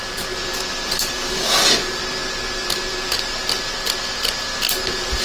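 Small embroidery scissors snipping appliqué fabric close to the stitch line, giving faint scattered clicks of the blades. The clearest snips come about a second in and again near the end, with two short rustles of fabric being handled.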